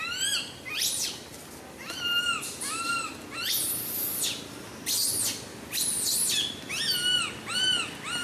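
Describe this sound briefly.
Infant macaque crying: a constant run of high-pitched squealing calls that sweep up and down in pitch.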